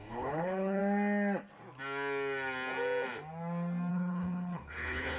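Cattle mooing loudly: three long moos back to back, the first rising in pitch as it begins.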